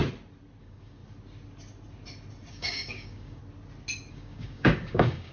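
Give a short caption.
A metal spoon and a ceramic mug being handled: scattered knocks and clinks.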